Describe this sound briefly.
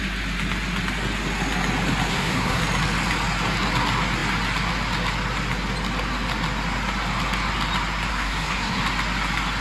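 OO gauge model train running on the track.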